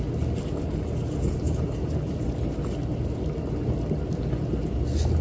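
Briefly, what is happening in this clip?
Large stainless pot of red posole broth boiling hard on a gas burner, bubbling steadily.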